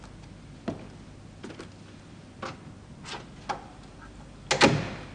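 A few separate footsteps on a hard floor, then a door opened and shut, with a loud bang about four and a half seconds in.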